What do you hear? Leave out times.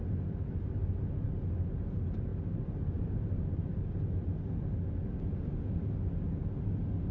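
Steady road and engine noise inside a vehicle cabin while cruising on a highway: a constant low rumble with a faint steady hum above it.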